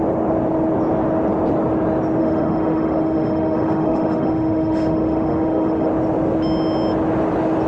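Small electric motor and 5-inch propeller of a homemade radio-controlled airplane running at a steady cruise: a constant hum over a steady rush of air.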